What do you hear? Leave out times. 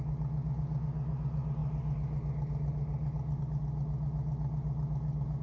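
1981 Pontiac Firebird Trans Am V8 breathing through new Magnaflow mufflers, idling steadily.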